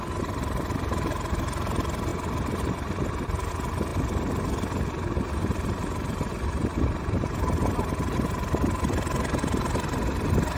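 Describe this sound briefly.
Diesel tractor engines running under heavy load as one tractor tows another out of deep mud.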